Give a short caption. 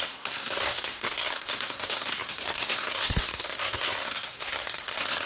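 Fireworks and firecrackers going off in a dense run of crackles and pops.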